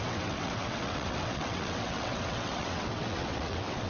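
Churning, rushing water of a large cruise ship's wake, heard as a steady loud hiss.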